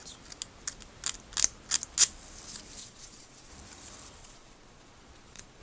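Hobby knife blade chipping and picking at small wooden duckboard strips to make them look damaged: a quick run of small clicks and scrapes in the first two seconds, then only an odd click.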